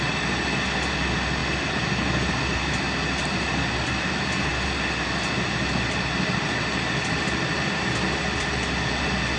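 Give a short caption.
Steady mechanical hum with a low electrical drone and a thin high whine, unchanging, as of an electric motor running.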